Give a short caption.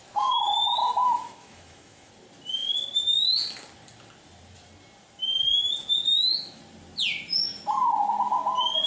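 Zebra dove singing.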